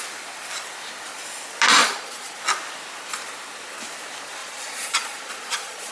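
Soft rustling and small crackles of a thick slice of white bread as fingers press and pinch it, with a single louder knock about one and a half seconds in.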